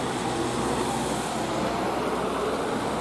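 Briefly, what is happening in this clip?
Heavy downpour hissing steadily onto a wet street, with cars swishing through standing water as they pass now and then.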